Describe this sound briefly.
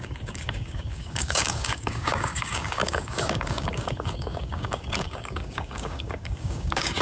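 A few short high bird chirps.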